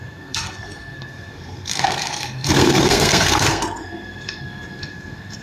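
Fischer's lovebirds moving in a wire cage: a few light clicks, then about two seconds in a burst of rapid fluttering, loudest for about a second and a half in the middle, then more light clicks near the end.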